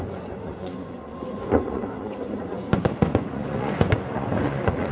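Aerial firework shells bursting: a series of sharp bangs, with a quick cluster of several about three seconds in and two more about a second later.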